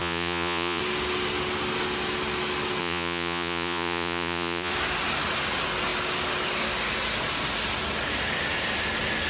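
Pressure washer jet spraying a car floor mat on a concrete floor: a steady hiss of high-pressure water, with a momentary dip about four and a half seconds in.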